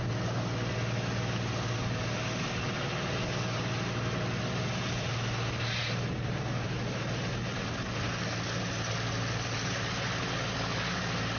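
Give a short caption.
New Idea 705 Uni System forage harvester (Uni Chopper with corn head) running under load while chopping corn silage: a steady, loud engine drone with the whir of the chopper.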